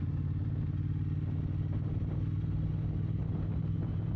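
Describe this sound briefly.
Triumph Bobber's 1200 cc parallel-twin engine running under way on a ride.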